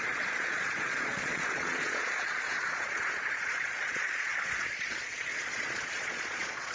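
Water rushing and splashing steadily along the hull of a canoa do Tejo, a traditional Tagus river sailing boat, as it sails along.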